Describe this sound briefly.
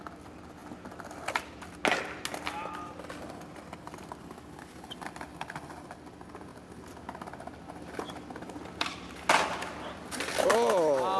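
Skateboard on stone paving: several sharp clacks from the board popping, landing or striking the ground, with wheels rolling in between.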